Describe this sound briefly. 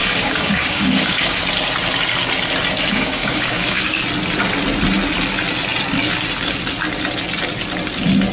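Potato-starch-coated mud crabs deep-frying in a wok of hot oil: a steady crackling sizzle, with the odd light tap of metal tongs against the strainer.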